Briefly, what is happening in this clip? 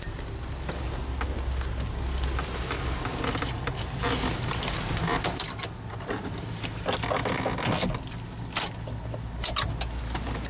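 Keys on a ring jangling and clicking as a key is put into the ignition lock and turned.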